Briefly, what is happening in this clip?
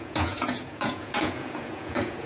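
Steel ladle stirring cashews and raisins frying in ghee in a steel pan.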